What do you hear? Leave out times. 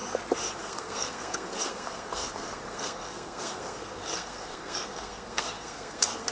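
Honeybee swarm buzzing in a tree around its clustered swarm, a steady hum. Several sharp knocks and clicks stand out above it.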